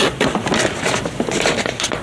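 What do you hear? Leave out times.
Origami paper crinkling and rustling under the fingers as it is folded and its creases are pressed flat. The sound is faint, irregular crackles and soft scratches.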